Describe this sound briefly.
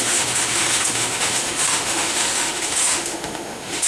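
Parchment paper and aluminium foil rustling and crinkling in a few short bursts as the sheets are handled and smoothed around a raw pork loin.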